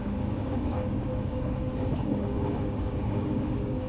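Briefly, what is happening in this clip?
Passenger train running along the track, heard from inside a carriage by the open door: a steady rumble with a faint low hum.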